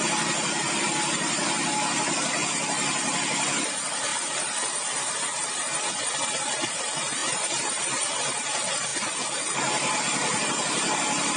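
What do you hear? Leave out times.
Large sawmill band saw running while bengkirai hardwood planks are fed through the blade.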